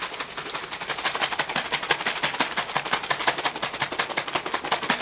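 Heavy whipping cream and sugar-free Jell-O powder sloshing and knocking inside a small lidded container shaken hard by hand, in rapid, even strokes several times a second. The cream is still thin enough to slosh; the sound dies away once it whips thick.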